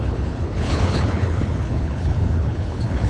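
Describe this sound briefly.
BNSF double-stack intermodal freight cars rolling past close by: a steady rumble of wheels on rail with clicks over the rail joints. Short high-pitched wheel squeals come and go throughout.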